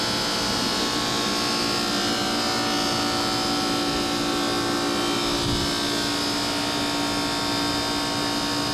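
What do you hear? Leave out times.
Steady drone of running machinery aboard the NASA crawler-transporter, a hum made of many fixed tones over a noisy hiss.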